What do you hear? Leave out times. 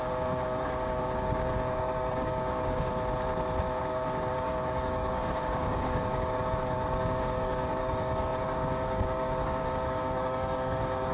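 A small engine running at a constant speed, giving a steady whine made of several tones that hold their pitch throughout, over an uneven low rumble.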